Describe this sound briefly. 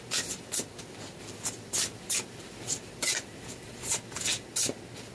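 A deck of oracle cards being shuffled by hand, giving short, irregular snaps and rustles of card on card.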